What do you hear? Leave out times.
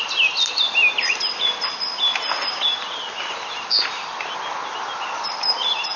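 Small woodland birds chirping and singing throughout, with a few sharp clicks from hands bending and snapping a young wild hop shoot.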